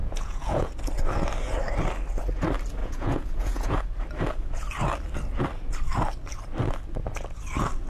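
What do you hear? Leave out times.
Close-up mouth sounds of a person biting and chewing frozen berries: dense, irregular crisp crunches that keep on without a break.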